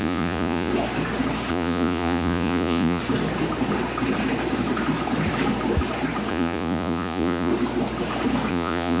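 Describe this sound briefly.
Steady running and splashing water from an aquarium's circulation, with a low steady hum underneath.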